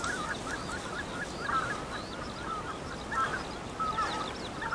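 A flock of wild geese calling, many faint, short, chattering calls overlapping continuously.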